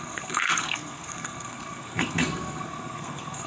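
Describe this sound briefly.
Water sloshing and dripping in a large pot as a plastic spatula stirs through it.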